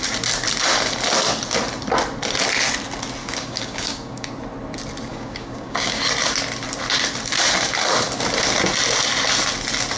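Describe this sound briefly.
Trading-card pack wrappers crinkling and crackling as the packs are handled and opened, with sharp snaps among the crinkles.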